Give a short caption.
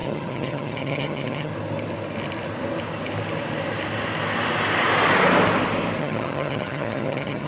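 Steady wind and tyre noise on a bicycle-mounted camera's microphone while riding.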